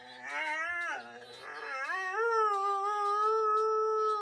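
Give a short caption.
Borzoi howling: a wavering opening note that dips and rises.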